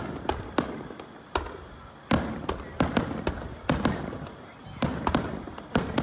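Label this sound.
fireworks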